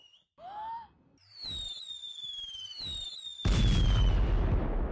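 Whistling firework rockets: a long falling whistle, a short rising-then-falling tone about half a second in, then a second falling whistle. Near three and a half seconds in, a loud bang with crackling that fades away.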